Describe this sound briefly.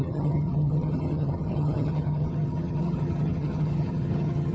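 Road noise inside a moving car: a steady low rumble from the tyres and engine at cruising speed.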